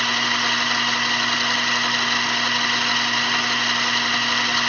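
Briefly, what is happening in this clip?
Sailrite 111 industrial compound-feed sewing machine running steadily at full speed to wind a bobbin: an even motor hum and whine, with a few light clicks.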